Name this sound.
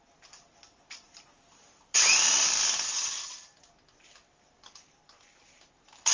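power drill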